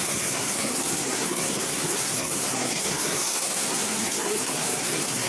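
Fast-flowing flash-flood water rushing down a street, a steady rushing noise that swells briefly a little past three seconds in.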